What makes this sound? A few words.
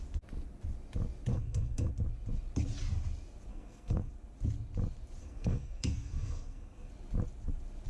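spatula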